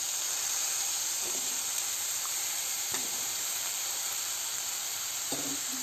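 Cubed raw potatoes sizzling in hot oil and fried masala paste in a pan, a steady frying hiss, with one sharp click about three seconds in.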